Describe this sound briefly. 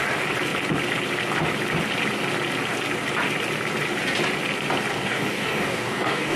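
Saucepan of water at a rolling boil on an electric stove: a steady bubbling hiss with occasional clicks.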